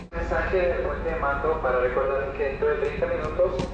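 Indistinct voices talking, with a few sharp clicks near the end.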